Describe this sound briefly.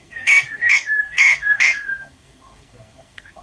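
Cockatiel singing.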